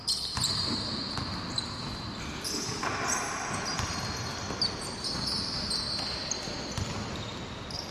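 Basketball being dribbled and bounced on a hardwood-style indoor court during a pickup game, with sneakers squeaking and players' footsteps, echoing in a large sports hall.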